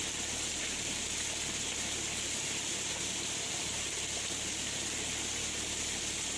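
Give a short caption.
Steady rushing noise of flowing water, with a low steady hum underneath.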